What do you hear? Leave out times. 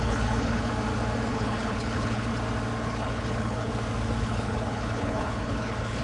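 Diesel engine of heavy earthmoving machinery running steadily, its pitch shifting slightly a couple of times.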